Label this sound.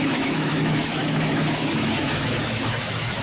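race engine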